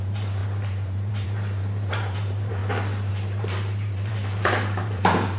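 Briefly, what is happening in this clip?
Hands handling a scooter's cables and their plastic cable sleeve: a few short rustles and scrapes.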